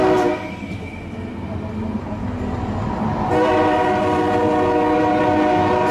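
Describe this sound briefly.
Diesel freight locomotive passing close, its rumble and wheel noise growing, while it sounds its multi-note air horn.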